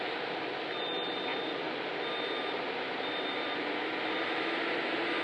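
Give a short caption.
Caterpillar TL642C telehandler's diesel engine running steadily as the machine drives.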